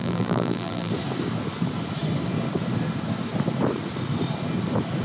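Freight train of covered hopper cars rolling past: a steady rumble of steel wheels on rail, broken by a few short clanks.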